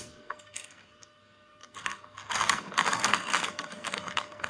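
Small plastic toy food and ice-cream pieces clattering and clicking together in a plastic tray as a child's hands rummage through them. A few scattered clicks first, then a dense run of clatter from about halfway through.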